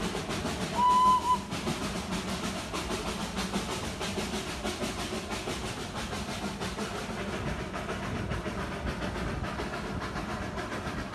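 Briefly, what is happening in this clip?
Darjeeling Himalayan Railway steam toy train running, a steady rail noise.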